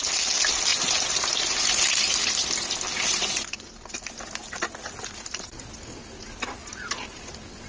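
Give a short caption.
Breaded raw-banana chops frying in hot oil.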